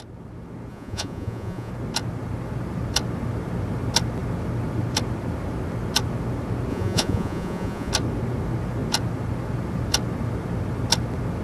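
A clock ticking once a second, about a dozen ticks, over a low steady hum that fades in at the start.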